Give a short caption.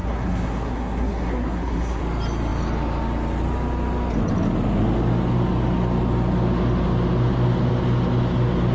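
Ferris stand-on zero-turn mower's engine running steadily.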